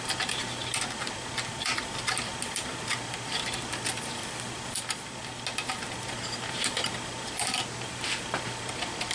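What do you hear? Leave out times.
Irregular small clicks and snaps as wire connectors are handled and pushed back into their sockets on the Stellant contrast injector head's circuit boards, a few sharper than the rest, over a faint steady hum.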